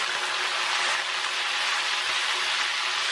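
Chicken livers frying in hot oil in a wok: a steady, loud sizzle.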